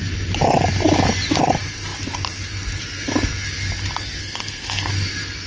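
Vervet monkey giving three short, low, pulsed grunts in quick succession about a second in, then a fainter one midway, with scattered light ticks and taps around them.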